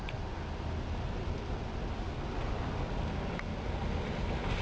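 Steady low rumble of a car driving, engine and road noise heard from inside, with a faint click about three and a half seconds in.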